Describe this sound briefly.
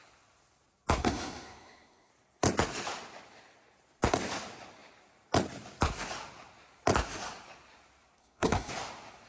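Consumer aerial fireworks firing in sequence.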